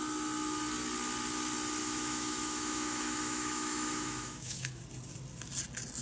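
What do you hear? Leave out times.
Airbrush spraying paint.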